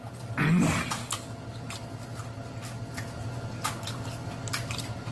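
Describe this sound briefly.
Close-up eating sounds of a man chewing baked tilapia: scattered wet mouth clicks and lip smacks.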